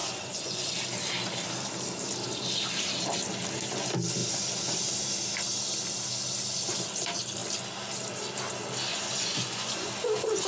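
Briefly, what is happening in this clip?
Handheld shower head spraying water over a wet West Highland White Terrier in a shower tray, a steady hiss, with a few sharp knocks.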